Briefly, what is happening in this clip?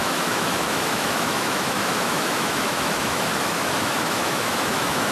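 Water pouring over a stepped stone weir into a pool: a steady, even rush of white water with no change in level.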